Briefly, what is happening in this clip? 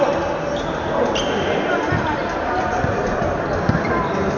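A basketball bouncing on a hardwood-style indoor court during play, with players' voices and shouts in a reverberant gym.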